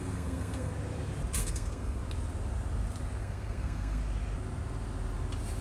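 One sharp metallic click about one and a half seconds in, followed by a few fainter ticks, as small metal parts and pliers are handled on an old Royal manual typewriter during disassembly. A steady low rumble runs underneath.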